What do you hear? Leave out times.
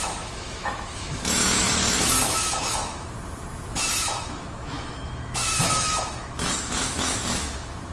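Car repair shop ambience.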